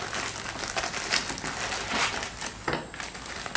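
Plastic parts bag crinkling and rustling as it is handled and emptied, with a couple of sharp clicks near the end as small parts spill onto the table.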